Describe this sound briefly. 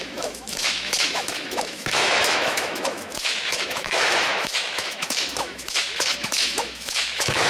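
Whips cracking in rapid succession, a man working two whips at once, one in each hand, in a continuous routine.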